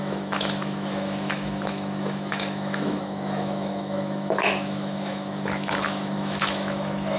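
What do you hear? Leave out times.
Close-up mouth sounds of a person chewing edible chalk and swallowing.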